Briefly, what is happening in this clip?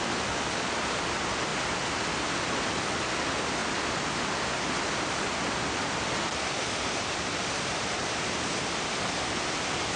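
Steady rush of river water pouring over a stepped weir and churning in the white water below.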